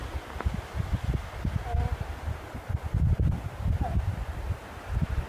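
Uneven low rumbles and bumps of wind buffeting the microphone, with two faint short chirps about one and a half and three and a half seconds in.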